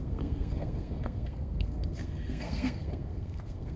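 Fine potting compost crumbled by hand and scattered into a plastic seed tray: faint, scattered crackles and ticks, with one sharper click just after the start.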